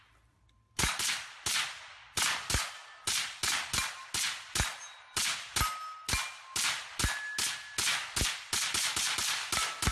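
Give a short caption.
Suppressed FN PS90 with a 10-inch barrel and Innovative Arms Sheppard suppressor firing 5.7x28mm rounds semi-automatically in fast strings.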